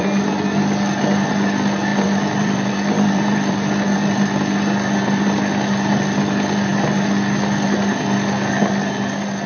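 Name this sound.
stand mixer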